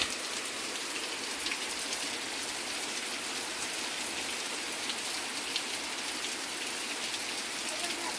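Heavy rain falling steadily, with scattered sharper drop hits now and then.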